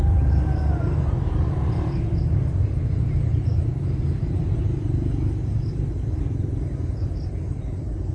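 Outdoor rural ambience dominated by a low wind rumble on the phone's microphone that slowly eases off, with faint high insect chirps repeating every second or two.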